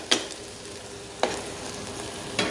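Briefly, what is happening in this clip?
A steel ladle stirring and scraping turkey berries, onion, tomato and garlic in an earthen pot as they sauté in hot sesame oil, with a sizzle under the clicks and scrapes.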